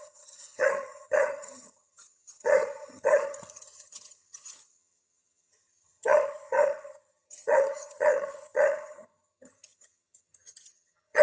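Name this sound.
dog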